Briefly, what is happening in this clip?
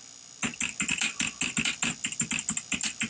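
Computer keyboard being typed on in four quick runs of keystrokes, separated by short pauses, with a lone click between runs.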